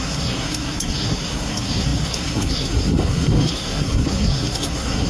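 A steady low hum, with a few faint metallic clicks and two soft knocks around the middle as a wrench and holding tool work the centre bolt of a car AC compressor's clutch.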